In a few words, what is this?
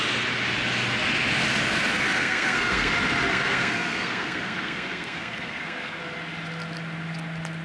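aircraft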